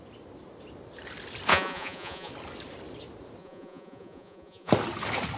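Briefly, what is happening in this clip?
Salt water splashing onto and dripping from salted napa cabbage as it is rinsed.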